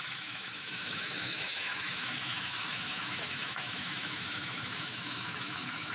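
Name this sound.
frying fish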